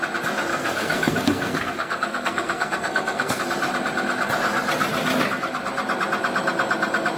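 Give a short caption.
Peanut slicing machine running steadily with a fast, even chatter as peanuts are fed into its hopper and cut into thin slices.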